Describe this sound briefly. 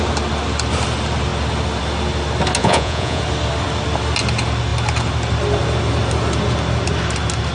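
Small clicks and taps of a new automatic-transmission filter being handled and pressed onto the valve body.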